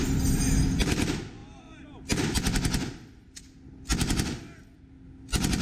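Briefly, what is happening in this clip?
M240B light machine guns and an M2HB .50-caliber heavy machine gun firing repeated short bursts of rapid automatic fire, with brief pauses between bursts.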